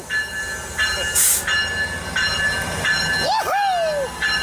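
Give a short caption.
Amtrak EMD F59PHI diesel locomotive's bell ringing in repeated strokes over the low rumble of its idling engine, the bell signalling that the train is about to depart.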